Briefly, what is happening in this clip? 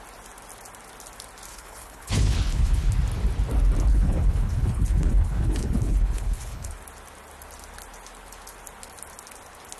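Heavy rain falling steadily.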